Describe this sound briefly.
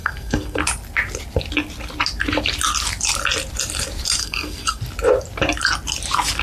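Gloved fingers squeezing and pulling apart sticky, sauce-coated braised beef feet: wet squelching with many small sticky clicks and crackles, irregular and continuous.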